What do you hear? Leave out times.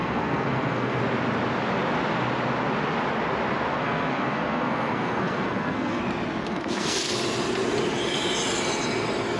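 Steady outdoor rumble and hiss of street traffic.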